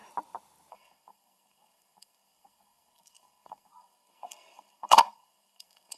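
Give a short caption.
Lock picks and a Master Lock padlock being handled: a few faint scattered metal clicks and taps.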